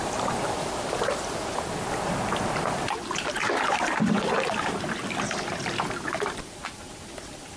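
Water splashing and trickling around a canoe as it is paddled, with a cluster of small splashes and clicks about three to five seconds in.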